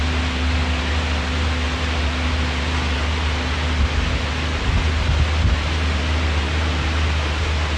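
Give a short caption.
Air bike being pedalled hard, its fan flywheel giving a steady rush of air with a constant low hum.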